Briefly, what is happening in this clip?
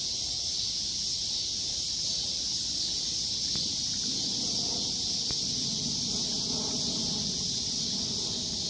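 Steady high-pitched hiss of outdoor background noise, with a faint low hum underneath.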